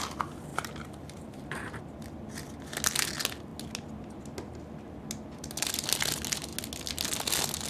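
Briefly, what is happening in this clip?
A plastic gashapon capsule snapped open with a sharp click and a few clacks.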